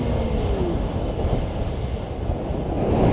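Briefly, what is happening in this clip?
Wind rushing over an action camera's microphone during a tandem paragliding flight: a heavy, low buffeting that swells and fades.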